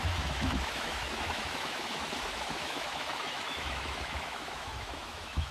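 Small mountain stream rushing steadily over rocks, with a few low thumps near the start and again near the end.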